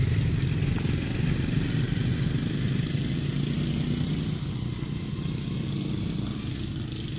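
A small engine running steadily, a low hum that slowly fades over the second half.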